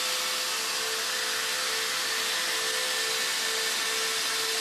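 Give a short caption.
High-speed server fans running inside a desktop PC case.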